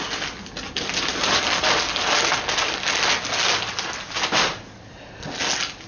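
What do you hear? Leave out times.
Project bags crinkling and rustling as they are handled.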